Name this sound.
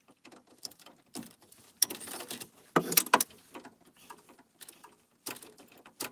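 hand tool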